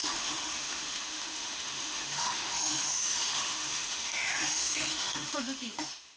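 A spatula stirring thick semiya kesari, vermicelli cooked down in ghee and sugar syrup, in a pan: wet, sticky scraping with a light sizzle, rising in three swells with the strokes. The sound cuts off suddenly shortly before the end.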